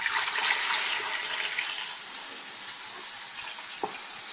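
Beef broth poured in a steady stream from a pot into a stainless steel stockpot over pieces of boiled beef, splashing as it fills. It is loudest in the first couple of seconds and settles a little as the liquid rises in the pot.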